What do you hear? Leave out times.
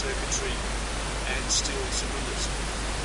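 Steady hiss with a faint voice heard in snatches beneath it.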